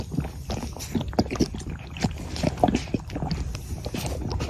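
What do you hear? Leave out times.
A young camel sucking and gulping from a tipped-up plastic bottle, with irregular wet smacks and clicks as its lips work the bottle and the liquid sloshes inside, over a low wind rumble on the microphone.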